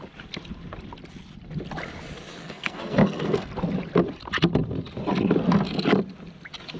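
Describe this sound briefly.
Water splashing and sloshing against a kayak's hull as a man in the water beside it struggles to climb back aboard, with irregular knocks on the hull.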